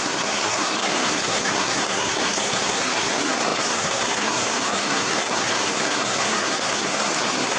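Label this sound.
rain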